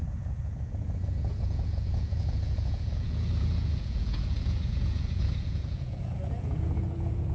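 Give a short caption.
Steady low rumble of road and wind noise from an open Cobra-style roadster driving at motorway speed.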